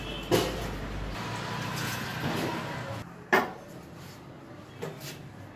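Two sharp knocks, the first under half a second in and the second about three seconds later, and a fainter one near the end, over steady background noise of a vegetable stall.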